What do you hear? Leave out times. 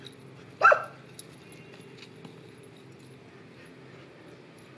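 Samoyed puppy barking: two single barks.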